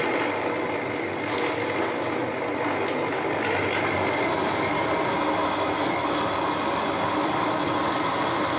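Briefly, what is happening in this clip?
Electric countertop blender running steadily, its motor whirring as it purées chopped peaches and soda in the plastic jug.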